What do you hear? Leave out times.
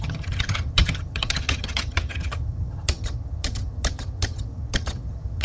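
Typing on a generic office computer keyboard.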